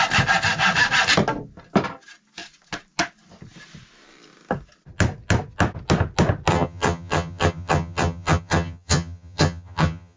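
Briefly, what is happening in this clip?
Hand tools working wooden boards. A few scattered knocks come first.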